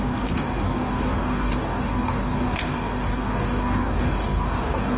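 A few scattered, sharp metallic clicks from a socket wrench and extension being worked on a stuck bolt at a car's front wheel hub, over a steady background hum.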